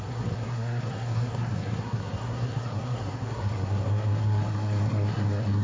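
Steady low hum of an idling engine, a low drone that swells and fades slightly in level.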